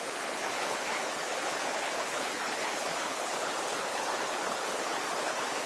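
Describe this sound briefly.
Steady rush of a fast mountain river tumbling over boulders in whitewater rapids.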